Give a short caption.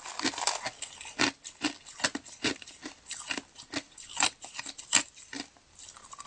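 Hard ice chunks crunched and chewed between the teeth close to the mic.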